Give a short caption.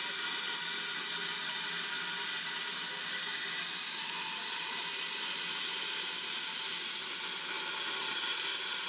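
Industrial saddle-tank steam locomotive blowing off steam: a loud, steady hiss from its safety valves, the sign that the boiler is at full working pressure.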